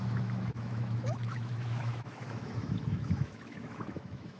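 Small waves washing over the rocks of the shoreline, with wind noise and a low steady hum that stops about two seconds in.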